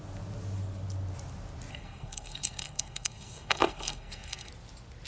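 Handling noise from a phone held close: scattered rustles and small taps, with one sharp click about five seconds in.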